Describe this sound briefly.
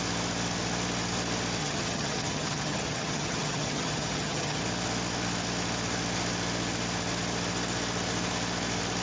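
A machine running steadily: a constant low hum with a hiss over it, without a break or change.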